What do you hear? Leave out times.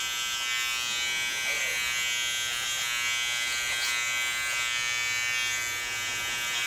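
Electric hair trimmer buzzing steadily as it shaves away neck hair below the hairline, growing briefly louder a few times as the blade passes over the hair.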